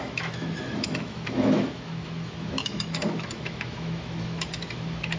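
Scattered metallic clicks and clinks from a ratchet wrench being worked by hand on an engine bolt.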